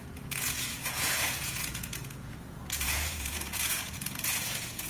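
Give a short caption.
Dry, thin vermicelli (sevai) strands crackling and crunching in irregular bursts as hands scoop them up and press them onto a batter-coated mashed-potato nest.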